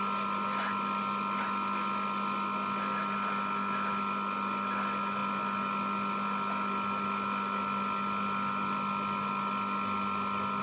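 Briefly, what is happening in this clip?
Small benchtop metal lathe running at a steady speed with a constant whine from its motor and drive, while a brass rod is turned.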